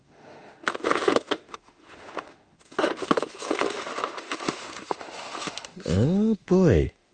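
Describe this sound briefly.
Close rustling and crinkling handling noise from fishing tackle, plastic and packaging being worked by hand, in irregular bursts.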